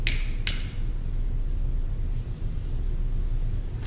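Two sharp clicks about half a second apart, near the start, from a lighter's igniter as a candle is lit. A steady low hum runs underneath.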